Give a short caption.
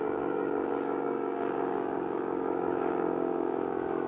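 ACA Cyclone 120 mechanical outdoor warning siren sounding a loud, steady tone, its pitch drifting slowly lower.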